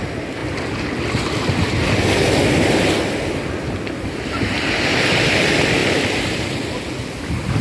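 Choppy sea waves washing in, swelling and fading twice about three seconds apart, with wind buffeting the microphone.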